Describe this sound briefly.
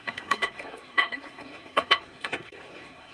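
A utensil clinking against the metal pressure cooker pot while rice and water are stirred.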